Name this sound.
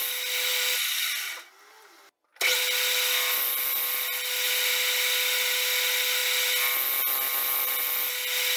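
lathe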